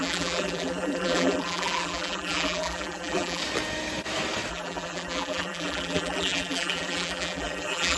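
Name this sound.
electric drill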